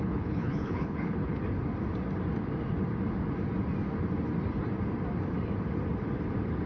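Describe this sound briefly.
Steady cabin noise inside an Airbus A320 airliner descending through cloud toward landing: the low rumble of the jet engines and the airflow over the fuselage.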